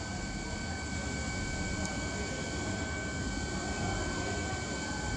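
Steady background hiss and hum with a faint high, unchanging whine; no distinct handling sounds stand out.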